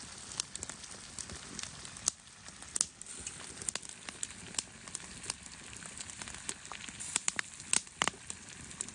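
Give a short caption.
Wood campfire crackling, with frequent sharp pops over a low steady rush.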